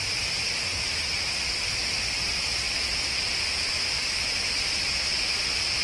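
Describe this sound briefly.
A steady chorus of insects makes a continuous high-pitched drone.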